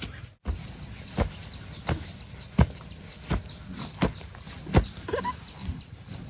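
A wooden digging stick jabbed repeatedly into loose earth to make planting holes: about eight dull thuds, one roughly every three quarters of a second.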